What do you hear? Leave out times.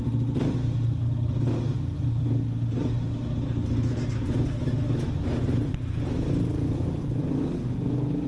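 Dirt bike engines running steadily at low revs inside a concrete culvert, with a few short knocks along the way.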